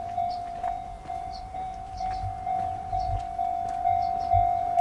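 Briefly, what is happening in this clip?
Japanese railway level-crossing alarm ringing.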